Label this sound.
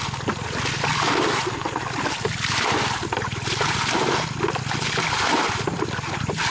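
bucket bailing water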